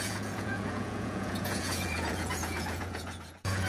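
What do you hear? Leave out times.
Heavy diesel earthmoving machinery running steadily under a dense clattering noise, with a constant low engine hum.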